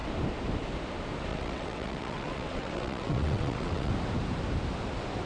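Wind buffeting the microphone in gusts, with a stronger gust about three seconds in, over a steady rush of surf breaking on rocks.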